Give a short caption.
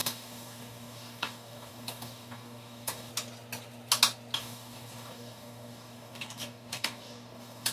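A cooking utensil knocking and scraping against a frying pan as chicken wings are stirred, in irregular clicks and short clusters, over a steady low hum.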